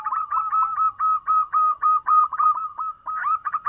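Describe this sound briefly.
Female zebra dove (perkutut) calling.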